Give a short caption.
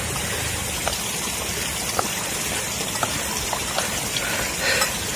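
Bicycle coasting downhill on a rough road: a faint steady rolling noise with scattered light clicks and rattles.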